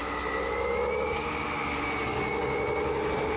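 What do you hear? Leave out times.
Heavy truck engine sound revving up and down, with a whine that rises and falls in pitch, over a steady low rumble.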